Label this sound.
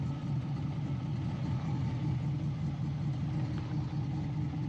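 car engine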